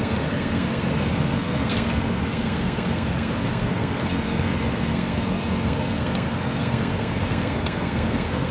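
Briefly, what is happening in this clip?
Laser cutting machine at work: a steady hum and rush of air from its fans and air assist, with a few faint ticks.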